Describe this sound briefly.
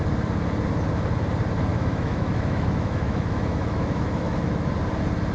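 Volvo B7R coach's six-cylinder diesel engine running steadily with road noise, heard from inside the passenger cabin while underway.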